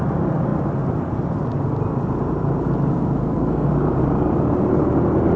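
Motor scooter engine running steadily with road noise, slowly getting louder.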